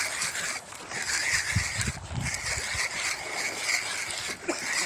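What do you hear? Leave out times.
Spinning reel being cranked in repeated spells of winding, reeling a fish hooked on a micro jig up to the boat.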